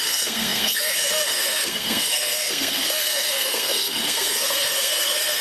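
Band saw running and cutting a wooden board: a faint, steady hiss with a thin high whine.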